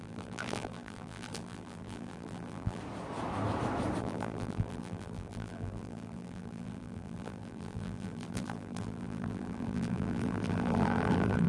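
A motor vehicle's engine, a steady low hum that grows louder and is loudest near the end, after a briefer swell of noise about three and a half seconds in.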